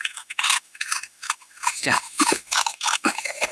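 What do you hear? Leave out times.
Dogs chewing and crunching food: a faint, irregular scatter of short crunches, with a few louder ones.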